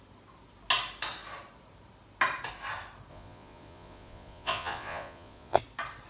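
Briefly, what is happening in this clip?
Spoon clinking and scraping against a pot while bean salad is stirred.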